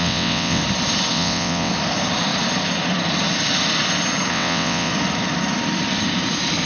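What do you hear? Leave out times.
Airbus H145 helicopter running on the ground with its twin turboshaft engines turning the main rotor: a steady high turbine whine over a constant rushing noise.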